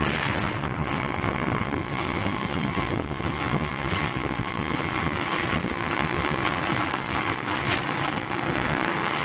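Motorcycle running at road speed over a potholed road, its chain cover rattling as the bike jolts over the potholes.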